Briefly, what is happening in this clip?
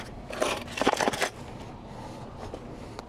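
Hands scraping and pressing gritty bonsai substrate around a tree's roots: a few short crunchy scrapes.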